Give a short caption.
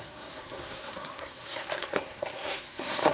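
Large sheets of fine art inkjet photo paper being handled and slid across a tabletop: a few short rustles and soft scrapes.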